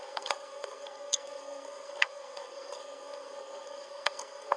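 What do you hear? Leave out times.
Hands handling and marking a new rubber coolant hose on a rubber mat, making scattered light clicks and taps over a steady hum.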